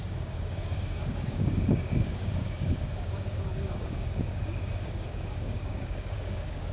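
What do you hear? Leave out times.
Harbourside ambience.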